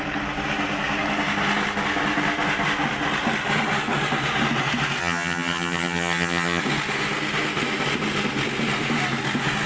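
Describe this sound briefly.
Steady drone of vehicle engines in city traffic, a constant low hum that holds through the whole stretch.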